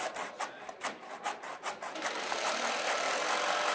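Handsaw cutting back and forth through a miter joint in a wooden top rail, in quick strokes about four a second that merge into a steadier rasp about two and a half seconds in. The saw is trimming both faces of the joint at once so the miter closes up tight.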